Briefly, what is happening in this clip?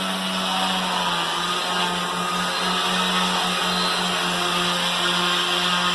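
Bicopter's two EMax brushless motors and propellers buzzing steadily in flight, the pitch wavering slightly with throttle corrections.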